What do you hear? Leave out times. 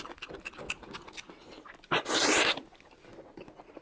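Close-up eating sounds: chewing and smacking with many small wet clicks, and a handful of louder slurps of noodles.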